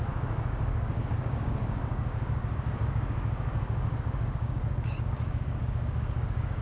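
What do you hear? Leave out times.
1985 Honda VT250F Integra's 250 cc V-twin running steadily under way, with road and wind noise.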